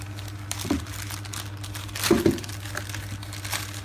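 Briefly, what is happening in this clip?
Plastic packaging being handled.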